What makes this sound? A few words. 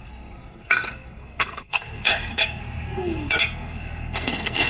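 clinks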